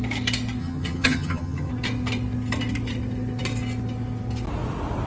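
Repeated sharp metallic clicks and clinks of hardware and tools being handled, over a steady low hum that stops near the end and gives way to a hiss.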